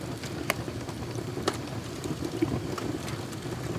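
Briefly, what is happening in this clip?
Firewood burning in a homemade camping wood stove: a steady low rush of flame with scattered sharp crackles and pops.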